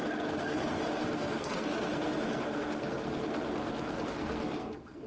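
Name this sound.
sewing machine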